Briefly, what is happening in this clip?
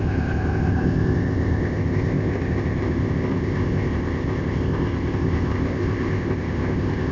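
Yanmar combine harvester's engine running steadily under load while it cuts rice.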